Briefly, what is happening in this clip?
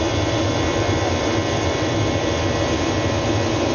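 Steady cabin noise inside a Boeing 737-800 climbing out after take-off: the CFM56-7B turbofans and the rushing airflow make an even hiss, with several faint steady whining tones over it.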